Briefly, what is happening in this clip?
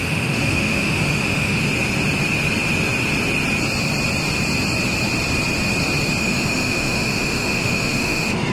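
A B-1B Lancer's General Electric F101 turbofan engines running on the ground: a steady high-pitched whine over a broad rush of noise, its tone shifting slightly a few times.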